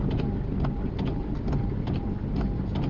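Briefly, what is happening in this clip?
Toyota Hilux pickup crawling through a flooded river in four-wheel low, heard from inside the cab: the engine runs at low revs under a steady, dense low rumble, with frequent small knocks and clicks throughout.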